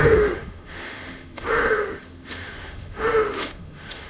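A mountain biker panting hard just after racing an enduro stage: three heavy, gasping breaths about a second and a half apart, the first the loudest.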